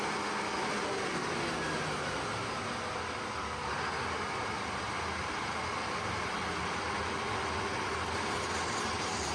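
Engine-driven sawmill machinery running, then its pitch falls about one and a half seconds in as it slows, leaving a steady lower engine drone.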